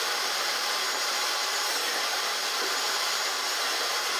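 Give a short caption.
Table saw's motor and blade running steadily at speed, a constant whirr with no cut loading it.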